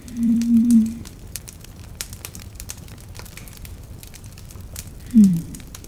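A woman humming a few low notes, which stop about half a second in. Faint crinkly rustling and small clicks follow close to the microphone. About four and a half seconds in comes a single short hummed note falling in pitch.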